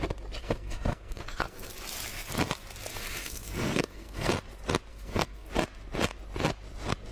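Refrozen shaved ice crunching as it is bitten and chewed: a run of sharp crunches, a few a second, with a denser stretch of crackling about two seconds in.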